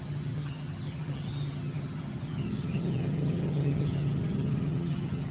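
Outdoor ambience: a low engine hum that grows louder for a couple of seconds from about two and a half seconds in, with scattered short bird chirps.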